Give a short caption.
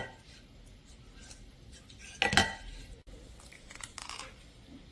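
Wooden spoon scooping tomato sauce from a glass jar and stirring it in a ceramic baking dish: scattered soft scrapes and wet taps.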